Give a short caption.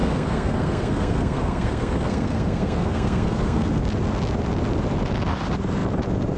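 Kawasaki Ninja ZX-10R inline-four sport bike riding at speed, its engine note drifting slowly up and down under heavy wind rushing over the microphone.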